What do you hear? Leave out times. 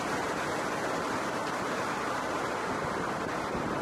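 Steady rushing road and wind noise of a car driving along.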